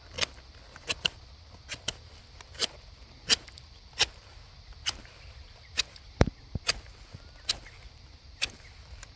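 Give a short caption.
Short blade of a Nextorch MT20 multi-tool whittling a dry, hard stick to a point.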